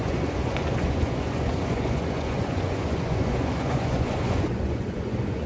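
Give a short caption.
A small mountain river rushing steadily, with low wind rumble on the microphone.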